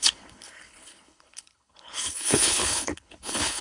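Close-miked eating of yakisoba fried noodles: a short click near the start, then two loud bursts of slurping and chewing as the noodles are sucked into the mouth, the second about a second after the first.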